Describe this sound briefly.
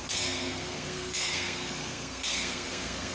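Spray foam gun spraying closed-cell foam.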